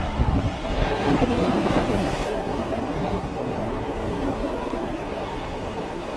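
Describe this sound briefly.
Wind buffeting the microphone over surf washing against the rocks of a jetty.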